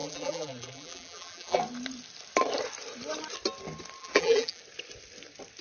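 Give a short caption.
Fried foli fish pieces sizzling in hot mustard oil in a metal kadai while a metal spatula scrapes and lifts them out. There are several sharp clanks of the spatula against the pan.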